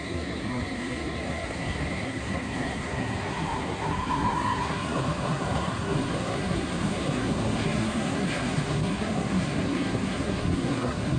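London Underground S7 Stock train pulling out of the platform: its traction motors give a whine that rises in pitch as it accelerates, over the rumble of wheels on the rails, which grows louder about three and a half seconds in.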